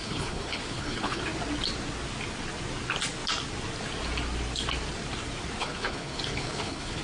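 Close-miked eating sounds of jjajangmyeon black bean noodles: soft, wet chewing and mouth smacks, with scattered short clicks. The sharpest click comes about three seconds in.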